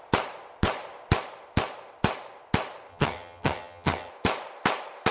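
Glock 19 9mm pistol fired in steady semi-automatic succession, about a dozen sharp shots at roughly two a second, each trailing off briefly before the next.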